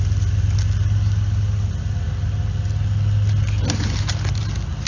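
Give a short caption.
A vehicle engine idling with a steady low hum.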